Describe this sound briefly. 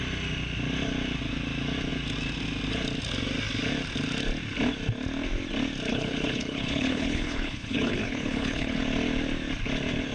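KTM enduro motorcycle with an FMF exhaust running hard off-road, its engine note rising and falling with the throttle.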